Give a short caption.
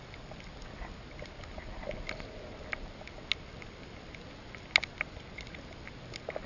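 Muffled underwater water noise picked up by a submerged camera, with scattered sharp clicks and a few short louder bursts of water sound.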